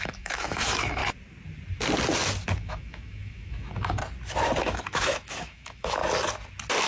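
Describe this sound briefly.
Tissue paper and shredded paper packing filler rustling and crinkling as hands dig through a gift box.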